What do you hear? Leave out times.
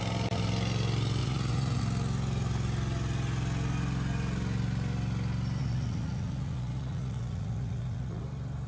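Small birds chirping in short bursts over a steady outdoor background.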